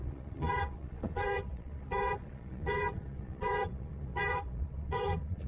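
Car alarm sounding the vehicle's horn in a steady run of short honks, about one every three quarters of a second, eight in all, starting just under a second in.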